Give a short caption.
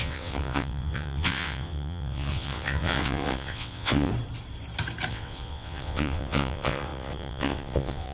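Disassembly of a rusted die-cast model car: irregular clicks, taps and scrapes of a screwdriver and small metal and plastic parts being pried apart and set down on a cutting mat, over a steady low hum.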